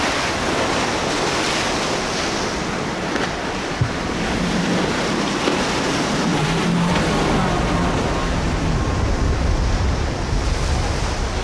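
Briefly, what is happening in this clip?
Ocean surf and wind buffeting the microphone.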